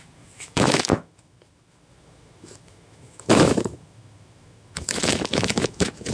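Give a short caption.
Handling noise on the phone's microphone.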